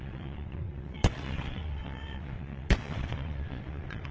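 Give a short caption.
Fireworks display.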